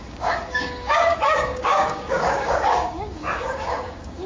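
Dogs barking in a run of short, high yaps, about half a second apart, fading out in the second half.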